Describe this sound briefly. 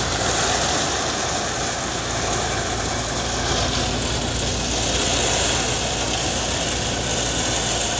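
Diesel engines of a hydraulic excavator and a concrete mixer truck running steadily, a constant low rumble with a broad hiss above it.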